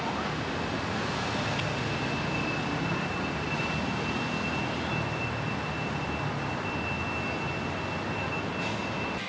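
City street traffic noise, a steady wash of passing vehicles, with a thin steady high whine through most of it.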